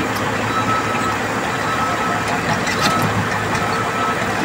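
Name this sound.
backup alarm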